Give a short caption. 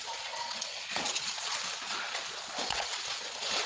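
Plastic wrapping crinkling and rustling as a plastic-wrapped fishing rod is handled, with scattered clicks.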